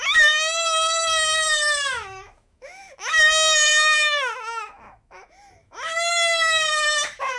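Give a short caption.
An 8-month-old baby crying.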